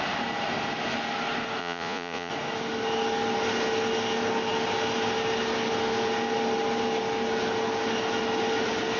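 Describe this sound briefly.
Jet engines of Airbus A320-family airliners at taxi power: a steady whine of several held tones over a hiss.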